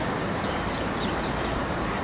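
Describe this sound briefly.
Steady distant rumble of a Boeing 747-400F's jet engines at taxi power, heard across an airfield, with small birds chirping repeatedly over it.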